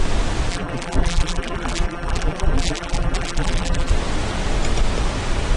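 A few faint computer mouse clicks over a steady background hiss.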